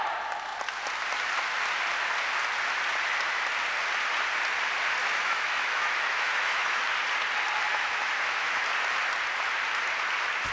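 Large audience applauding, starting suddenly just after the start and holding steady throughout.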